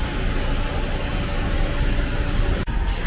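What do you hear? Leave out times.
An insect chirping steadily.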